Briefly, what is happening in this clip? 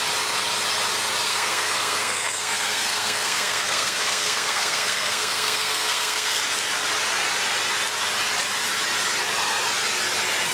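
Vacuum cleaner running, its hose sucking dust and debris off a dirty old upright Hoover.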